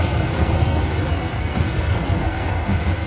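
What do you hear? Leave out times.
Merseyrail Class 777 electric multiple unit running away along the track, its rumble and wheel noise fading steadily as it recedes.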